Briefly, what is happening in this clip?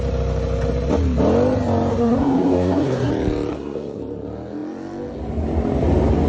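MotoGP prototype race motorcycle engines running at a rough, lumpy idle and blipped on the throttle several times, each rev sweeping up and falling back.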